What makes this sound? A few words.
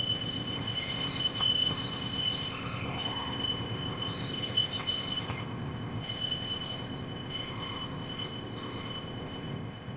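altar bell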